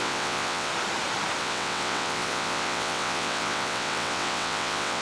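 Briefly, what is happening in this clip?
Steady rush of flowing river water, an even hiss that does not change.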